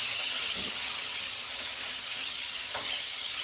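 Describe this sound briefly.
Bacon sizzling steadily as it fries in a non-stick pan.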